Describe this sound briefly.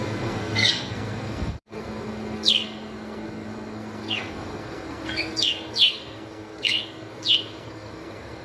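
Pet budgerigars chirping.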